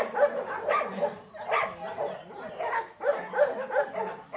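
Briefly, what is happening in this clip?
Puppy yapping.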